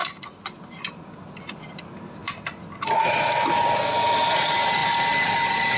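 A few clicks as the power plug is handled, then a Shimizu electric water pump's motor starts about two and a half seconds in and runs with a steady whine. It cuts off abruptly near the end.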